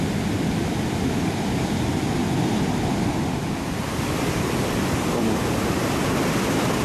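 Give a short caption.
Heavy storm surf breaking and washing up a sandy beach: a continuous rushing noise of waves that shifts in level several times.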